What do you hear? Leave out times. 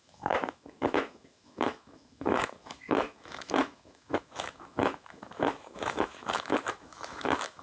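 A mouth crunching and chewing a crisp meringue close to the microphone.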